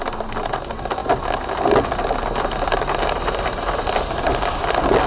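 Steady noise inside a car cabin: a car engine running and rain pattering on the car's body and windshield while the car moves slowly.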